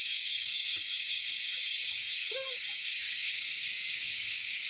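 Steady, high-pitched drone of a forest insect chorus, with no low sound under it.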